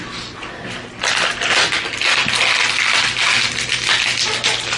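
Plastic packaging crinkling as it is handled and opened, a dense crackle starting about a second in and easing off near the end.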